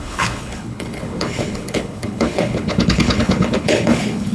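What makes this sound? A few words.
phone repair tools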